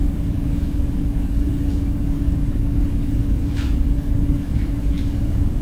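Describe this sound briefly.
Steady low rumble with a constant hum: classroom background noise, with a few faint clicks.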